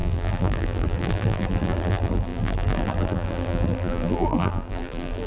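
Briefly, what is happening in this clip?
Mountain bike descending a dirt trail at speed: heavy wind buffeting the microphone, with frequent clicks and knocks from the bike rattling over the rough ground.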